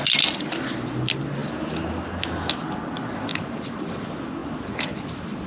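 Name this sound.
camber shim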